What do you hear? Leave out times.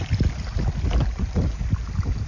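Wind buffeting the microphone in uneven gusts, a low rumble that rises and falls.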